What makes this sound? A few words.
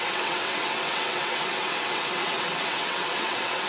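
vacuum cleaner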